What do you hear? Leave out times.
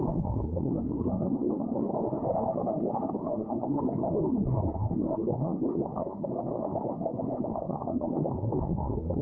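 Continuous underwater bubbling, dull and muffled.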